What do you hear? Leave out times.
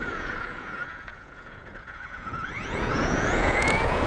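Traxxas E-Revo brushless RC truck driving, heard from its onboard camera: the electric motor's whine rises in pitch with each burst of throttle, several times, over tyre and wind noise.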